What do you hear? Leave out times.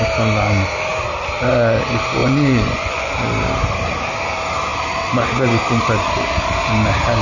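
Handheld electric paint spray gun running steadily with a whine while spraying paint onto a steel gate panel. Men's voices talk on and off over it.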